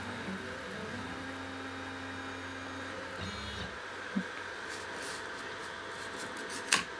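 Laser engraver's stepper motors running in steady low tones that shift in pitch as the head scans back and forth, stopping about halfway through when the engraving ends. A steady machine hum carries on after, with a small click and a short knock near the end.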